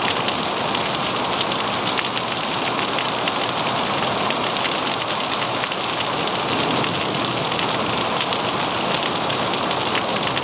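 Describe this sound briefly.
Thunderstorm: steady rain hissing without a break, with rolling thunder rumbling under it at times.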